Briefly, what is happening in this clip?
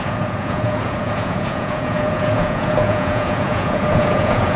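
A Bombardier TRAXX electric locomotive hauling a freight train of tank wagons, growing louder as it approaches. A steady whine fades as the locomotive passes, and the rhythmic clickety-clack of the tank wagons' wheels over the rail joints follows.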